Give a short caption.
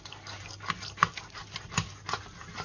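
Kitchen knife cutting through a raw plaice's head and backbone on a plastic chopping board: a run of small crunching clicks.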